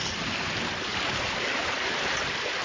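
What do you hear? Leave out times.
Wind buffeting the microphone over the steady rush and splash of sea water around the stern of a sailboat under way and its towed inflatable dinghy.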